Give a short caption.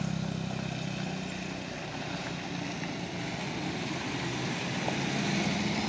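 Coach bus diesel engine running as it climbs a gravel road.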